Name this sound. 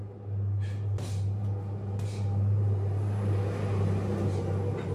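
punching bag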